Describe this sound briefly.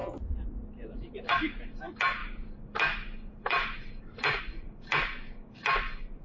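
Manual post driver pounding a steel fence post into the ground.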